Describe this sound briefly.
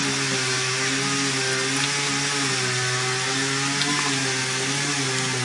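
A faint, steady low hum that wavers slightly in pitch.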